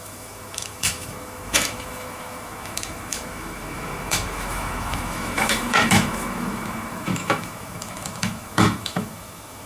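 Plastic K'nex rods and connectors clicking and snapping together as they are handled and assembled: about half a dozen sharp clicks at irregular intervals, with fainter clicks and rustling between them.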